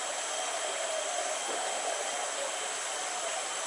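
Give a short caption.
Steady background ambience: an even hiss with a constant thin high-pitched whine and a faint, uneven murmur underneath, with no distinct calls or knocks.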